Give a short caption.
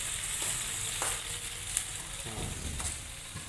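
Tofu and cucumber soup simmering in a steel wok over a portable gas burner: a steady, even hiss with faint ticks.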